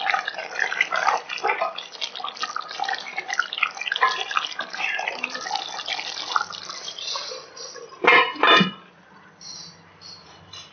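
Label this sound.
cooking pot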